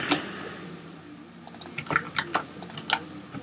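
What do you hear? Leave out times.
Scattered quiet clicks of a computer keyboard and mouse.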